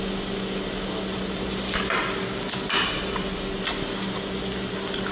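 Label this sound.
child humming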